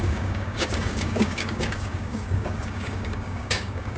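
A floor jack being pumped to raise the front strut: scattered short clicks and knocks, the clearest about a second in and near the end, over a steady low hum.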